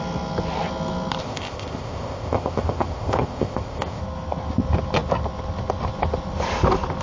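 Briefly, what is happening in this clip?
Plastic car interior trim being worked loose by hand: scattered clicks, taps and knocks as the console side panel's screws are undone and the panel is pried and pulled. A faint steady hum runs underneath.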